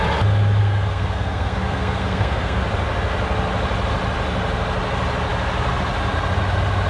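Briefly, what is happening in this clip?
AM General M923 5-ton 6x6 army truck's diesel engine running steadily under load as the loaded truck pulls uphill.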